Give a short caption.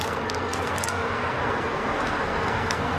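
Steady city traffic and rail-yard noise with a low hum throughout. Over it come bursts of crinkling and clicking, typical of an anti-static plastic bag being cut with wire cutters and pulled open.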